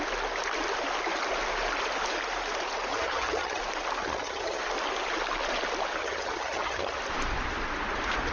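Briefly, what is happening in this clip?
Shallow river rushing over rocks: a steady, dense hiss of running water with splashing from someone wading through it on foot.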